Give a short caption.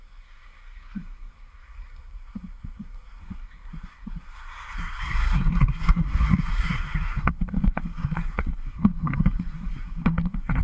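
Wind buffeting the microphone with skis scraping and chattering over firm, rough snow during a ski descent.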